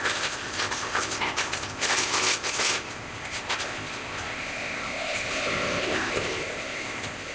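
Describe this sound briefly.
Workshop ambience: a steady low machine hum, with a few sharp knocks of parts being handled.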